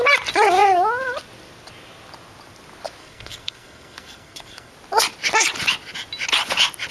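Yorkshire terrier puppy giving a high, wavering whine about a second long near the start, then a quick run of short, sharp sounds towards the end.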